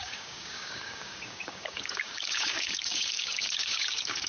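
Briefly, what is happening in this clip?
Water and oranda goldfish being poured from a bucket into a pond.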